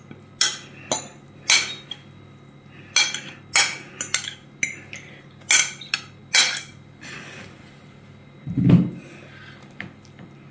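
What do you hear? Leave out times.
Metal fork scraping and clinking against a stainless steel bowl as the filling is scraped out, a quick run of sharp clinks for most of the time.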